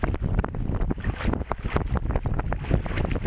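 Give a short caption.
Wind buffeting the microphone in irregular gusty thumps, over the wash of water along a sailing canoe's hull while under way.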